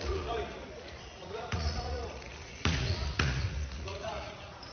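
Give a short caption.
Indoor basketball game: a basketball bouncing on a hardwood gym floor, with players' voices calling out, all echoing in the large hall.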